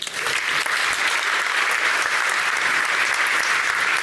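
Audience applauding: clapping that builds up over the first second and then holds steady.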